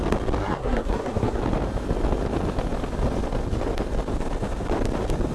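Wind rushing over the microphone of a riding motorcycle at about 55–60 km/h, with the BMW G 310 RR's single-cylinder engine running steadily underneath.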